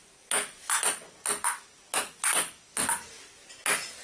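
Ping pong rally: the ball clicks sharply against the table and the paddles in a steady run of about two clicks a second, some in quick bounce-and-hit pairs.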